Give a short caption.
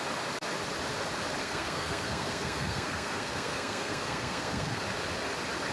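A rocky stream flowing: a steady, even wash of running water.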